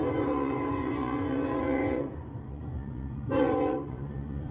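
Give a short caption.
Diesel freight locomotive's air horn sounding a chord of several steady notes: a long blast, a short one.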